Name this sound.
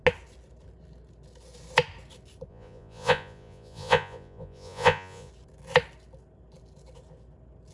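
knife chopping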